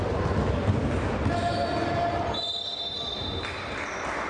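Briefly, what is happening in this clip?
Basketball game noise in a gym: a ball bouncing and players moving across a wooden court.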